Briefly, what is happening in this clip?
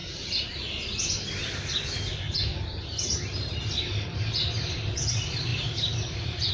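A dense chorus of small birds chirping and twittering continuously.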